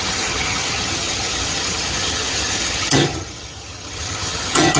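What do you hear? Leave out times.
Chicken pieces sizzling in a skillet over a high gas flame, a steady frying hiss.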